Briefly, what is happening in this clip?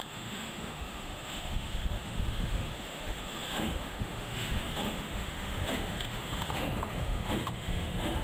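LNER B12 4-6-0 steam locomotive No. 8572 moving off: scattered metallic knocks and clanks.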